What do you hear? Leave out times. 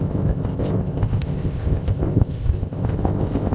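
A horse team pulling a racing wagon, with hooves clip-clopping over a steady low rumble and rattle from the wagon. It is heard close up from a microphone mounted on the wagon.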